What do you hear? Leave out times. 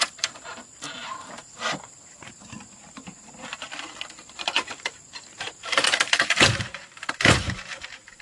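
Irregular knocks and thuds from manual work.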